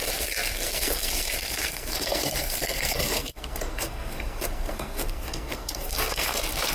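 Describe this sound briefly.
Purple slime being kneaded and squished by hand, a dense run of small clicks and pops as the mass is folded and pressed.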